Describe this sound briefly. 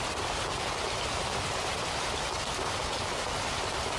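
Steady rain: an even hiss dotted with many small drop ticks, unchanging throughout.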